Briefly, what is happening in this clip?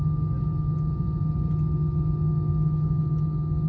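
Steady drone inside an Airbus A320's passenger cabin on the ground after landing: a low hum with several steady whining tones above it, unchanging throughout.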